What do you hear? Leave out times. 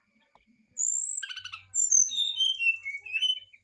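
Brown-chested jungle flycatcher singing short phrases of clear, varied whistled notes, with pauses between them.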